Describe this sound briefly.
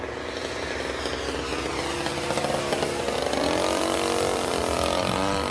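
Model airplane's engine running through aerobatics, its pitch gliding up and down as the plane passes and the throttle changes.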